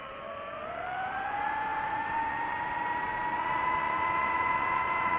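DJI FPV quadcopter's motors and propellers whining, the pitch climbing about half a second in as the throttle comes up and then holding high.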